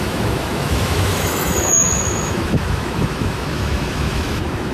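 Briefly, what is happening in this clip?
A white van driving past close by.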